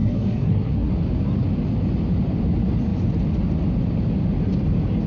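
Airbus A320 passenger-cabin noise on the landing approach: a steady low rumble of the engines and airflow, heard from a window seat.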